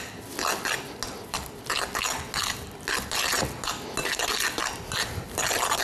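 Metal spoon stirring a soft vegan butter paste in a ceramic bowl: a steady run of short scrapes and clinks against the bowl, about two strokes a second.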